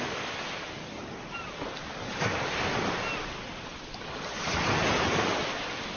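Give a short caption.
Ocean surf.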